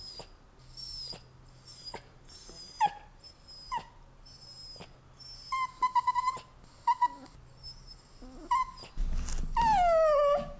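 Italian greyhound whining: a run of short, high-pitched whimpers, then one longer, louder whine that falls in pitch near the end.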